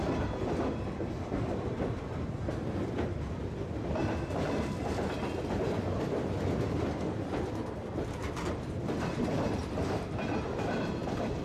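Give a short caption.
Freight cars of a manifest train (tank cars, covered hoppers, boxcars) rolling past close by, their steel wheels clattering over the rail joints in a continuous run of clicks over a steady rumble.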